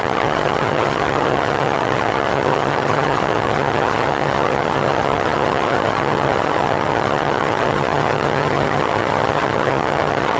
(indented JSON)
{
  "title": "Первомайский пр., Петрозаводск, Респ. Карелия, Россия - On the bridge over the river Neglinka",
  "date": "2020-02-13 13:10:00",
  "description": "On the bridge over the river Neglinka. You can hear the water rushing and the ducks quacking. Day. Warm winter.",
  "latitude": "61.79",
  "longitude": "34.35",
  "altitude": "73",
  "timezone": "Europe/Moscow"
}